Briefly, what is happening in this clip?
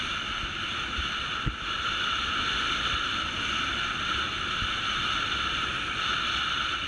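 Beta 350 dirt bike engine running steadily under way on a dirt trail, with wind buffeting and bumps on the helmet camera's microphone.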